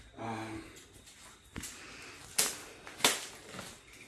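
Plastic packaging wrap being cut and pulled off by hand: a click, then three short sharp crinkles in the second half.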